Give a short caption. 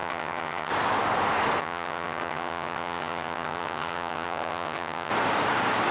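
Boeing 767-300 airliner's twin jet engines giving a steady, even roar as the jet rolls out down the runway just after touchdown.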